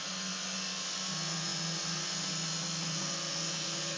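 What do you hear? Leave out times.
Pipe bending machine running with a steady mechanical hum and whine.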